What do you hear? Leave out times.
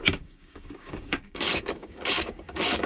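Irregular handling noise from work on electrical gear: several sharp knocks and clicks.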